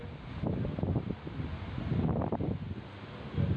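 Wind buffeting the phone's microphone, an uneven low rumble that rises and falls in gusts.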